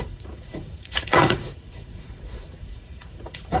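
Scissors snipping through crochet yarn: one short, sharp snip about a third of the way in, with a few faint handling ticks around it.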